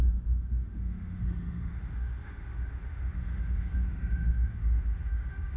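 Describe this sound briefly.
Car running and rolling slowly, a steady low rumble of engine and tyres picked up by a camera mounted on the outside of the car.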